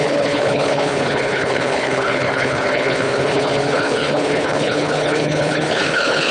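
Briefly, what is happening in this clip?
Motorcycle doing a burnout.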